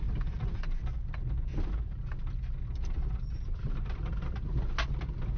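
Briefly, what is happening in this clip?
A lifted Subaru driving slowly over a rough dirt track, heard from inside the cabin. Its engine and tyres make a steady low rumble, and frequent short knocks and rattles come as the body and suspension take the bumps.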